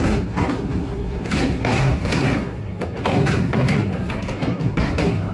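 Irregular knocks and clatters of hard objects, about a dozen over six seconds, the loudest near the start, about one and a half seconds in, and about three and a half seconds in.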